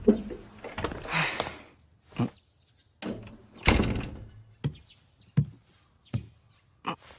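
A series of separate knocks and thuds, about ten, irregularly spaced with quiet gaps between them.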